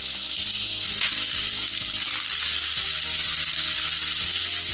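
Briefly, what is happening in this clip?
Rice and vegetables sizzling in a hot nonstick pan as they are stirred and tossed with a wooden spatula, with a few sharp scrapes and clicks of the spatula against the pan.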